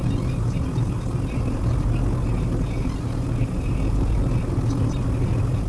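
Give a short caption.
Steady low rumble of a Maruti Suzuki WagonR's cabin while driving: engine and tyre-on-road noise heard from inside the car.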